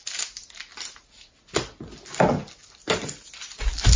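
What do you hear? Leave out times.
Scissors snipping a trading card pack.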